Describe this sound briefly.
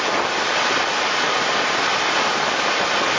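Steady rushing of airflow over a camera riding on a radio-controlled jet in flight, with the model's JetCat 160SE turbine running.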